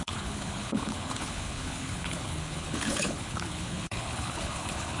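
Water boiling in a large aluminium pot, a steady bubbling hiss, with a single sharp clink about a second in.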